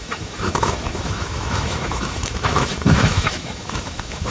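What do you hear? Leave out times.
Two ballpoint pens scratching faint, irregular strokes on paper as both hands write at once.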